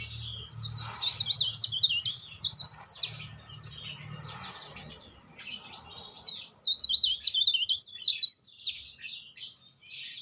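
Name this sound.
leaf warbler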